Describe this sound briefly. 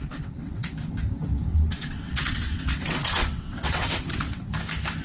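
Plastic packaging of soft plastic fishing baits rustling and crinkling as it is handled.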